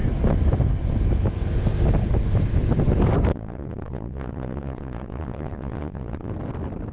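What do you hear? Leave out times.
Riding noise from a Honda PCX 125 scooter on wet roads: heavy wind rush on the microphone over the low hum of its small single-cylinder engine and the tyres.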